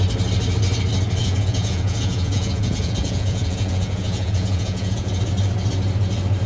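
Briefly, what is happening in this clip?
1971 Pontiac LeMans GT37's V8 engine idling steadily at an even pitch.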